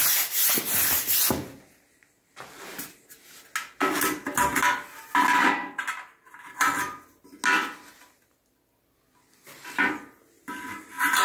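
Fuel tank and filler cap of a 1967 Pannonia P10 motorcycle being handled: rubbing, scraping and clinks in several separate bursts, some with a ringing tone, with short silences between them.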